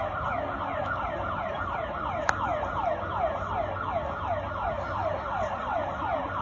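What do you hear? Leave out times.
Siren sounding a rapid yelp.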